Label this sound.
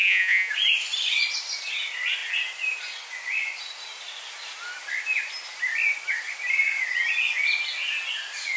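bird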